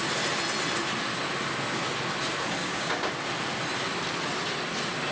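Gas burners of a pizza deck oven burning with a steady rushing noise.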